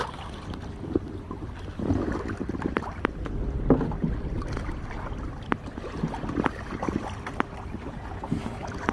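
Water lapping and splashing against the hull of a small boat, with scattered light knocks and clicks, and a low rumble about three and a half seconds in.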